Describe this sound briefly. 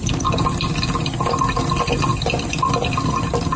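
Thin stream of water running from a tap while cats lap at it: many small wet ticks and drips.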